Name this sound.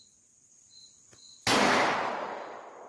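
gun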